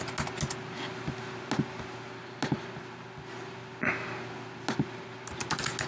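Typing on a computer keyboard: a quick run of keystrokes at the start and another near the end, with a few single key taps about a second apart in between.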